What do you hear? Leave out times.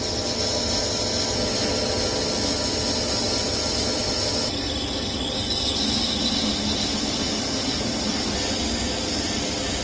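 Hafco centre lathe turning a high-tensile steel piston blank, the tool cutting with a steady hiss and a faint whine.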